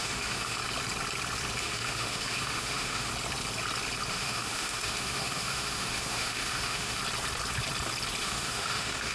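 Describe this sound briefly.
Steady trickle of water running into shallow field water.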